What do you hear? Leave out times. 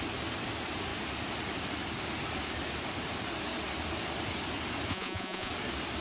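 A tall, narrow waterfall plunging into a rock pool: a steady, unbroken rush of falling water.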